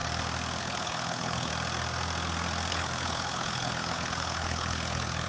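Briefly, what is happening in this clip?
New Holland 480 tractor's three-cylinder diesel engine running steadily.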